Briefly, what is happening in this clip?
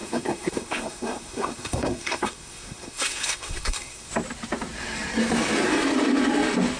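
Wood being handled on a workbench: a scatter of light taps and knocks.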